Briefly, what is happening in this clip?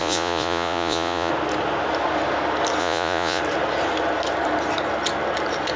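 Close-miked chewing of rice and fish curry, with wet squishing and many small clicks as a hand mashes and mixes rice into the curry on the plate.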